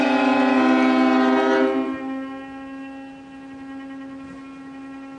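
String ensemble holding a loud, dense sustained chord that breaks off about one and a half seconds in, leaving a single quiet bowed note held steadily at one pitch.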